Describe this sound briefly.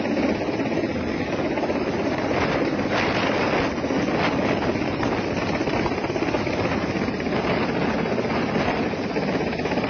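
A large helicopter hovering close overhead, its rotor and engines running steadily, with wind buffeting the microphone.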